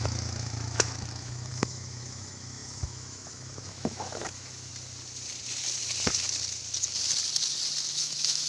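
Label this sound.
motorcycle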